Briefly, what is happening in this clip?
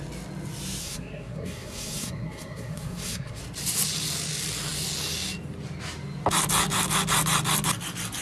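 Sandpaper rubbed by hand over a rusty steel hammer head, a steady scratchy back-and-forth that takes the rust off the metal.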